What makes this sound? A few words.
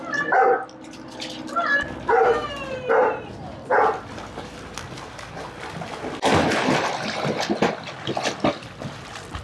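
dog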